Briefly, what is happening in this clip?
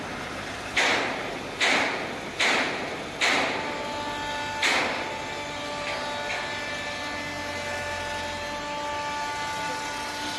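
Steel striking steel girder sections.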